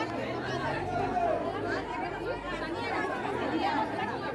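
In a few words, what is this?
crowd chatter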